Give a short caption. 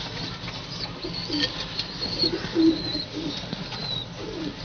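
Domestic pigeon cooing faintly, a series of short, low coos.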